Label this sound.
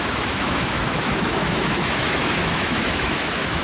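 ocean waves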